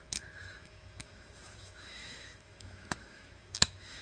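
Fingers picking at the thin PETG brim of a small 3D print, giving a few sharp plastic clicks and snaps spaced out over the seconds, with a close pair near the end.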